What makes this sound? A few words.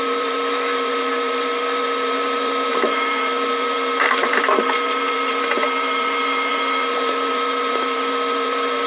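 paintbrush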